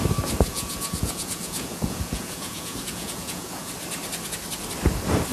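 Hands rubbing and scratching over skin and hair during a massage, with scattered small clicks and runs of fine, quick crackles.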